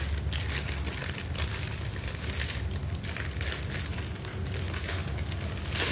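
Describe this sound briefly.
Clear plastic packaging bag crinkling and rustling as it is handled and a silicone remote-control cover is pulled out of it.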